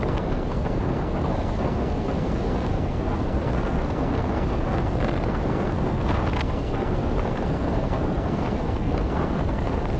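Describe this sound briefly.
Loud, steady wind noise on a microphone held out of a moving electric local train, over the train's running rumble on the track.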